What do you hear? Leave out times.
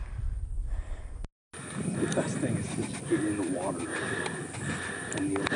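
Wind rumbling on the microphone under low, hushed voices.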